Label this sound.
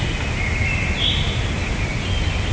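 songbird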